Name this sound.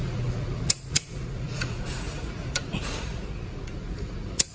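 torque wrench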